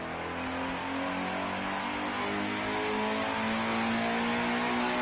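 Toyota GT86's 2.0-litre naturally aspirated flat-four boxer engine revving under load on a chassis dynamometer. One long pull, its pitch climbing slowly and steadily and its sound growing a little louder as the revs rise.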